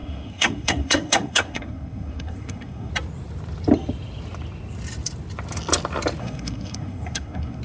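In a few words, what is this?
bolt tapping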